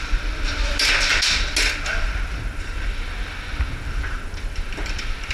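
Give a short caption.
Airsoft gun firing sharp cracking shots: one.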